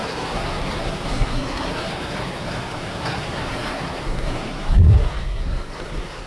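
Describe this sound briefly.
Calm sea water washing and lapping against the rocks of a narrow cliff inlet, a steady hiss that swells and eases gently. A few low thumps come through.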